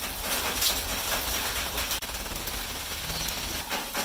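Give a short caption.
Metal clicks, clinks and scrapes of hand tools and engine parts as a 150 cc motorcycle engine is stripped: a cylinder-head bolt is worked loose and the cylinder is lifted off over the pushrods.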